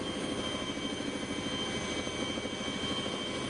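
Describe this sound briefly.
Military helicopter in flight, heard from inside its cabin: a steady rush of engine and rotor noise with several steady whining tones over it.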